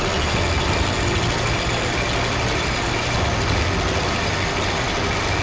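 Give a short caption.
Combine harvester's turbocharged diesel engine running steadily, with the turbocharger's high whistle above the engine noise.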